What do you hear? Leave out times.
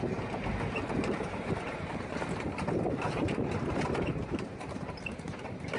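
Safari vehicle's engine running steadily.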